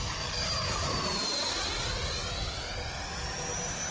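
90mm electric ducted fan of an FMS Super Scorpion RC jet on a fast flyby: a rushing whine that swells, drops in pitch as the jet passes about a second in, then carries on as a steady high whine as it climbs away.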